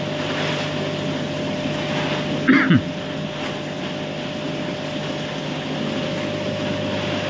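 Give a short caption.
Steady machine hum with a low rush, from the room's aquarium pumps and air conditioning, with faint light ticks of handling.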